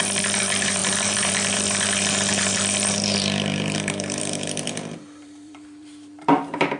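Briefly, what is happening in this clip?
Carbon arc of a SIP carbon-arc brazing torch burning at 80 amps between two carbon electrodes.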